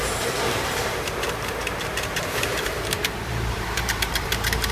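Computer keyboard keys being typed, a run of short clicks in small groups over a steady low background hum.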